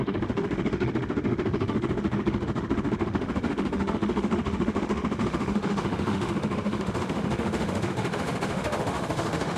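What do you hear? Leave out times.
LMS Jubilee class 4-6-0 No. 45596 Bahamas, a three-cylinder steam locomotive with a double chimney, working a train with a rapid, continuous run of exhaust beats.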